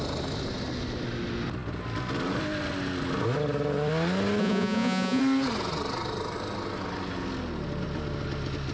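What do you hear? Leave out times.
The turbocharged two-stroke 800 twin of a 2019 Arctic Cat M8000 mountain snowmobile, revving up and down again and again under throttle as the sled ploughs through deep powder.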